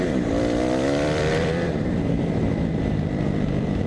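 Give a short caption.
Enduro dirt bike engine running hard, its revs rising and falling again and again as the rider opens and closes the throttle, heard from the rider's helmet.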